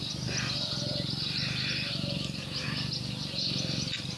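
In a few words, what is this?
birds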